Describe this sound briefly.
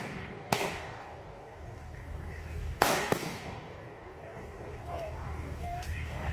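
Blank rifle shots in a staged battle.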